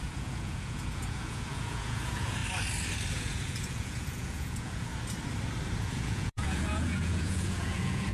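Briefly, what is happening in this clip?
Road traffic running steadily along a street.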